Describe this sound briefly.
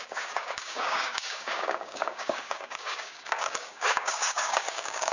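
Stiff, coated aircraft fabric being torn and peeled off a biplane wing's ribs: continuous crackling and crinkling with frequent sharp rips.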